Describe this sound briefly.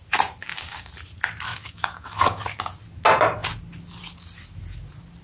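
Glossy white slime being stretched and pulled apart by hand, crackling and tearing in quick runs of small pops.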